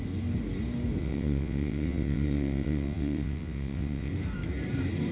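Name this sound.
dirt bike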